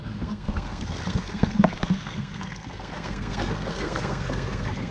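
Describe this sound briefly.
A motorised wooden longboat running along a river, its engine a steady low rumble under the rush of water along the hull.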